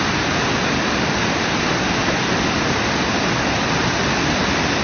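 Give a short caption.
Steady rushing of the Brooks River's flowing water, an even hiss with no separate splashes standing out.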